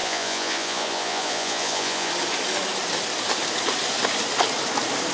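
Steady, even outdoor hiss like light rain, with a few soft ticks a little past the middle and a faint low drone coming in partway through.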